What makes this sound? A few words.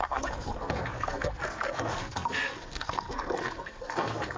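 water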